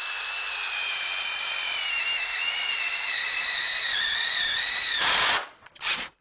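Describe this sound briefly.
Cordless drill driving a self-tapping screw into the aluminum bar of a sheet-metal brake.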